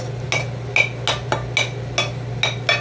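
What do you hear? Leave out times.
A wooden spoon knocking against the rim of a ceramic bowl to tap grated vegetables into a pot.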